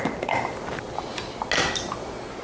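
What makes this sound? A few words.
ice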